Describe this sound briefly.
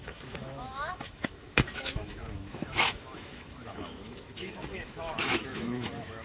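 Spade blades digging into hard, stony soil.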